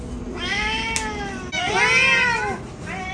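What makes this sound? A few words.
cat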